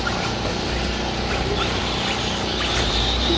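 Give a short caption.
1/8-scale electric RC buggies racing on a clay dirt track: a steady mix of electric motor and drivetrain whine with tyres working the dirt, over a low rumble.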